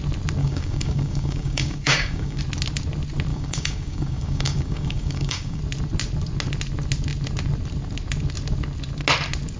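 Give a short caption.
Wood logs burning in a fireplace, crackling continuously over a low steady rumble, with three sharp, loud pops spread through.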